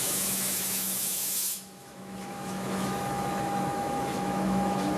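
A loud hiss of released air from an Alstom Comeng electric train cuts off abruptly a little under two seconds in. The train then starts pulling away from the platform, its motors giving a steady tone over rolling noise.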